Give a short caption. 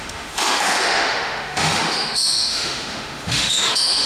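Squash rally in an echoing court.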